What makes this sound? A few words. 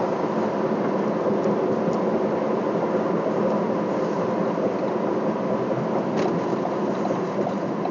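car interior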